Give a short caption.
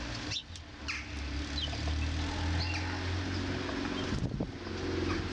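Steady low rumble of road traffic.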